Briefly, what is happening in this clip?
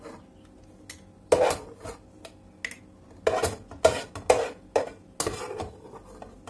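Metal spoon scraping cooked tomatoes out of a pot and clinking against the rim of a glass jar as the jar is filled. The scrapes and taps come in irregular clusters, with two short pauses.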